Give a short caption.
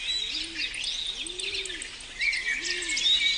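Several birds singing and chirping together in a busy outdoor chorus.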